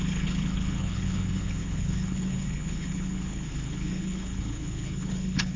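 A motor running steadily with a low, even hum, and a single short click about five seconds in.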